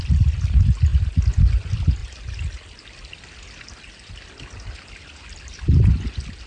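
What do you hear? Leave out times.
Small creek trickling down a rocky gully, a steady faint rush of water.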